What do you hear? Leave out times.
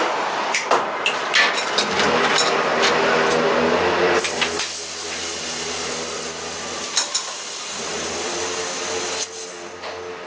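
Metal clinks and knocks of a wrench working the regulator fitting on a compressed-gas cylinder.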